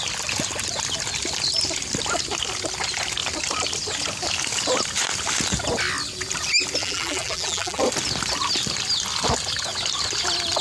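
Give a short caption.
Chickens and ducks calling together: a steady scatter of short high chirps and peeps with clucking, broken by a few sharp clicks.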